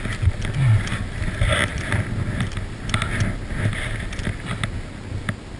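Skis hissing through deep powder snow on a fast descent: a steady rush that swells and fades every second or so, with a few light clicks.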